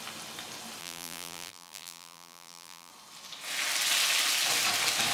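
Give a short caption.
Chopped garlic sizzling gently in olive oil in a frying pan.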